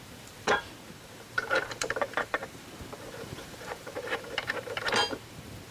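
Scattered light clicks and taps of small metal bolts and a tube of Loctite threadlocker being handled while the threads are coated. The sharpest click comes about half a second in and another near the end.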